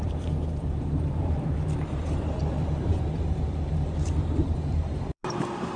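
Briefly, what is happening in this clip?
The 4-tonne truck's diesel engine idling as a steady low hum inside the cab, with a few light clicks.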